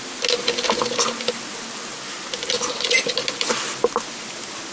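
Light, scattered clicks and small scrapes of a small screwdriver against screws and the laptop's chassis as screws are refitted, the sharpest click about two and a half seconds in and a quick pair about four seconds in.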